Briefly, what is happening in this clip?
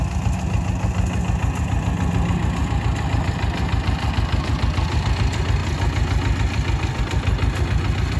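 Compact farm tractor's engine running steadily with a rapid, even chug, as the tractor carries a log on its 3-point hitch pallet fork.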